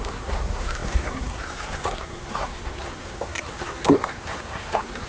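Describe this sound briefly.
River water lapping and splashing at the bank.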